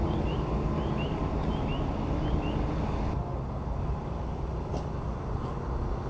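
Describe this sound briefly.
Petrol engine of a trailer-mounted pressure washer running steadily, a constant drone with a thin whine.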